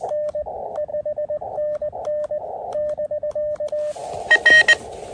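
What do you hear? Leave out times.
Morse code (CW) tones from an Elecraft KX2 transceiver over the receiver's narrow hiss.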